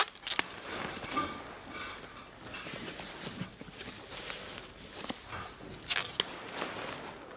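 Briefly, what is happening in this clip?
Nylon tent fabric rustling and crinkling as it is handled and a tent pole is fitted, with a few sharp scrapes and clicks.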